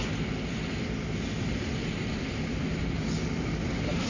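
Steady road and engine noise inside a moving car, with a brief rush as an oncoming truck passes close at the start and another rush of passing traffic about three seconds in.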